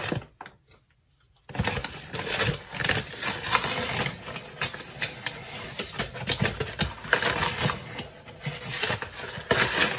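A paper bag of granulated sugar rustles and crinkles while sugar is scooped out with a cup: a dense run of small irregular crackles and scrapes. It drops out to silence briefly about half a second in.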